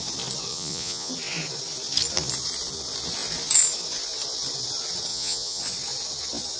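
Steady high-pitched drone of insects, with a few light metallic clinks from the chains on a walking elephant's legs, the sharpest about three seconds in.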